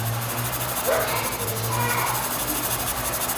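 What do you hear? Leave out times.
Colored pencil scratching faintly on paper as it shades in short back-and-forth strokes.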